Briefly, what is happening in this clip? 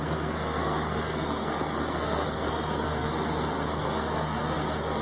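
Steady rain falling on a balcony's wet tabletop and railing, an even, unbroken hiss with a low steady rumble beneath it.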